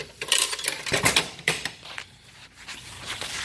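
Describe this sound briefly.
Hinged metal side-compartment door of a pickup's utility body being swung shut and latched.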